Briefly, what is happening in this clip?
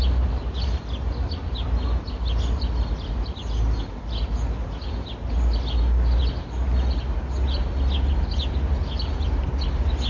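Trackside ambience.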